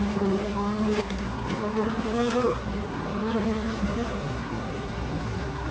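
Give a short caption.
Honeybees buzzing close by inside the hive, a hum that swells and fades in waves as bees move near and away. A few soft ticks are heard along the way.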